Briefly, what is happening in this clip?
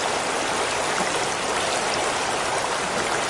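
Creek water flowing, a steady rushing and trickling, from an ambisonic recording made on a Rode NT-SF1 microphone. Its direction is swept around the listener during playback.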